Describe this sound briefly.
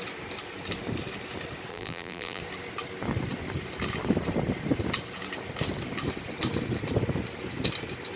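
A Pomeranian puppy licking the steel spout of a hanging water bottle: a quick, uneven run of small clicks and ticks from the metal nozzle.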